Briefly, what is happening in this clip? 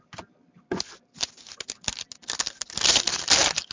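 A few scattered clicks as trading cards are handled.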